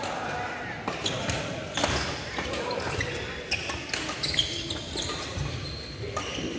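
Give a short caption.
Badminton rackets hitting a shuttlecock and shoes on a wooden gym floor during a doubles rally, a string of short sharp strikes, with people talking in the background of the echoing hall.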